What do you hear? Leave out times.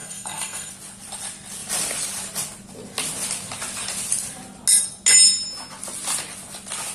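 Hands breaking and peeling dried cow-dung plaster and cloth off a sealed pot: irregular crumbling, scraping and rustling.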